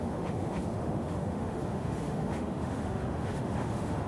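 An Old English Sheepdog panting as it walks on a head-collar leash, over a steady low rumble of outdoor noise on the microphone.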